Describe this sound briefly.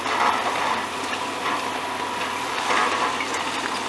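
Heavy hydraulic demolition excavator running steadily with a thin steady whine.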